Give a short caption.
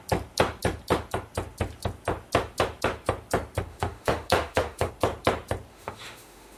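Kitchen knife mincing raw chicken on a plastic cutting board.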